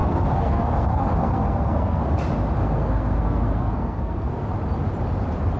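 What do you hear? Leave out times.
A road vehicle passing on the street.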